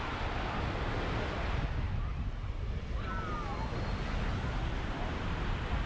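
Wind buffeting the microphone in a rumbling rush, over the hiss of small waves washing onto the beach.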